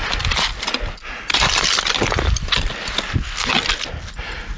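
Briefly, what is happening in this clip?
Black Diamond ice axes struck into snow-covered ice during a climb.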